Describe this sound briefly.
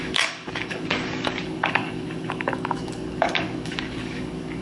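Black plastic meal tray handled on a stone countertop: crinkling and crackling with many small clicks and taps as its film lid is peeled back, over a faint steady low hum.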